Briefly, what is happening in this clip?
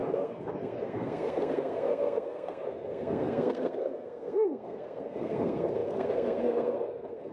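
Longboard wheels rolling over a concrete sidewalk: a steady rolling noise broken by frequent short knocks.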